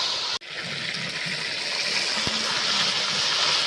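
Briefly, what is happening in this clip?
Marinated chicken leg pieces deep-frying in hot oil in an iron kadai: loud, steady sizzling of the oil bubbling around the wet batter.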